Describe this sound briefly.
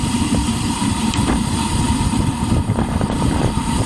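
Wind buffeting the microphone of a bicycle-mounted camera on a fast downhill run, over the hiss and rumble of the tyres on asphalt.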